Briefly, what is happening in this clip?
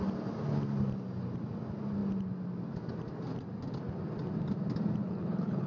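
Fourth-generation Chevrolet Camaro Z28's 5.7-litre V8 heard from inside the cabin under hard track driving, the engine note climbing and dropping with throttle and gear changes.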